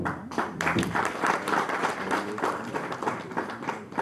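Applause: many hands clapping in a quick, dense patter that starts just after the beginning.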